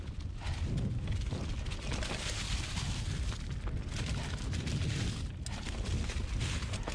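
A 2020 Specialized Pitch mountain bike riding down a rocky, leaf-covered downhill trail, heard from a rider-mounted camera: a steady low rumble of knobby tyres over rocks and dry leaves, with many sharp knocks and rattles as the bike hits bumps.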